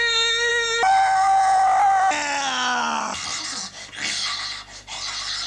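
A man's wordless howling wail. He holds one long note, steps up to a higher held note, then slides down, and trails off into rough groans and grunts.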